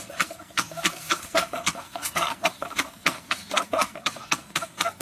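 Two men laughing hard in a rapid run of short, uneven bursts.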